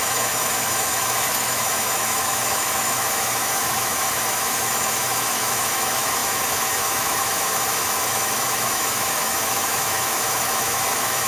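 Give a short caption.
8mm film projector running: a steady motor hum and fan hiss with a few constant tones, unchanging throughout.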